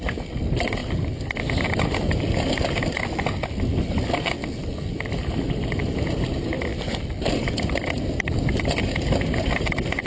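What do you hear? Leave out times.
Mountain bike ridden fast down a dirt forest trail: tyres rumbling over the ground and the bike rattling over bumps, without a break.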